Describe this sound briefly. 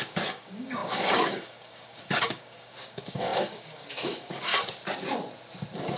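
Wooden spoon stirring a thick, wet flour-and-salt dough mixture in a saucepan, in quick, irregular strokes that slop and scrape against the pot.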